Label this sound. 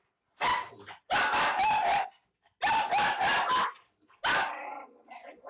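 dog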